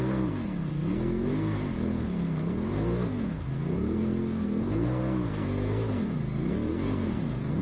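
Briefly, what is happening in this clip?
UTV race buggy's engine heard from inside the cage, revving up and down again and again as the throttle is worked over rough ground.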